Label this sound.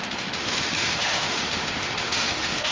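engines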